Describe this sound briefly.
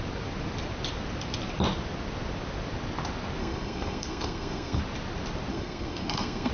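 Light clicks and taps of small screws and a hex driver being worked into a gimbal mounting bracket on a drone's plastic body.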